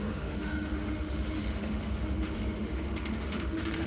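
Interior noise of a moving sleeper bus: a steady low rumble of engine and road, with a faint steady hum.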